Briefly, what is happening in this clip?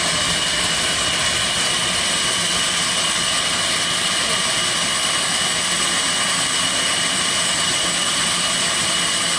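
Large sawmill band saw running steadily and sawing lengthwise through a rain tree log, a continuous machine drone with a high steady whine.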